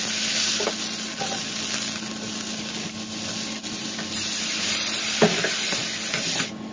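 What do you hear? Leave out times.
Vegetables and chicken sizzling loudly as they are stir-fried in a wok, with a few knocks of the spatula against the pan.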